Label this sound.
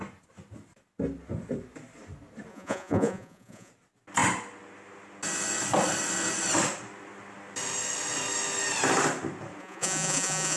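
drill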